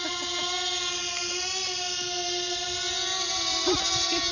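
DJI Mavic quadcopter drone hovering overhead, its propellers giving a steady high whine with a brief wobble in pitch about four seconds in.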